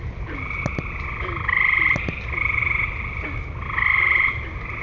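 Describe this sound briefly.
Gray tree frogs (Hyla versicolor) giving their mating trills.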